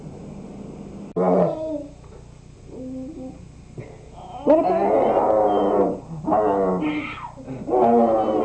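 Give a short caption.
Playful growling and roaring vocal sounds during rough play on the floor.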